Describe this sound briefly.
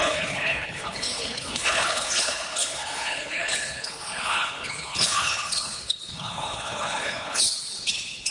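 Indoor basketball game: a basketball bouncing on the hardwood court, sneakers squeaking and players' voices calling out, echoing in a large hall.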